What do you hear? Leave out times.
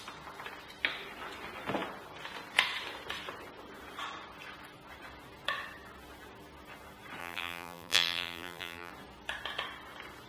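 Irregular small clicks, taps and short scrapes of hand work on a network cable and a plastic mounting plate as parts are fitted onto it.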